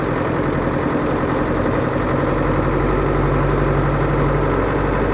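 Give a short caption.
Land Rover Defender 110's 300Tdi 2.5-litre four-cylinder turbodiesel engine running steadily at low speed, heard from inside the cab as it pulls up a steep road through deep snow.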